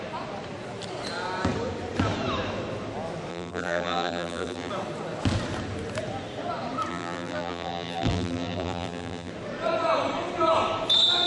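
A ball bouncing on a hardwood sports-hall floor, four sharp thuds at uneven intervals, with voices talking in the echoing hall.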